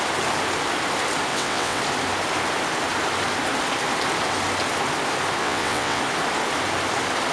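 Heavy rain falling steadily, pattering on brick paving and puddles.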